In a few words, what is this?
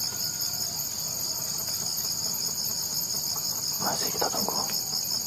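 junglefowl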